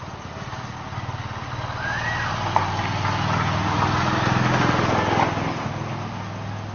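A motor vehicle passing by: its engine hum swells to a peak about three and a half to four and a half seconds in, then fades away.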